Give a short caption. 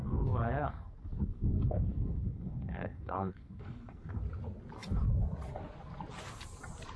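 Wind buffeting the microphone on an open boat, a low uneven rumble.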